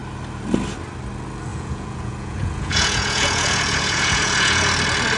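Machinery engine running steadily with an even hum. A loud steady hiss starts suddenly about halfway and cuts off just before the end.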